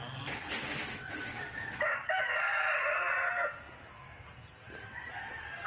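A rooster crowing twice, each crow about a second and a half long: one about one and a half seconds in, the other about five and a half seconds in.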